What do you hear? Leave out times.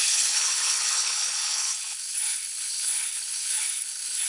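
Light knocks and clicks of a wooden board being handled on a table saw.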